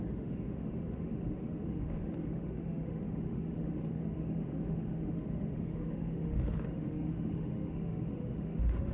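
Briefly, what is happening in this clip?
Airbus A321's jet engines heard from inside the cabin, spooling up for the takeoff run.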